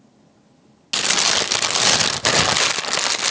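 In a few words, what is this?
piping bag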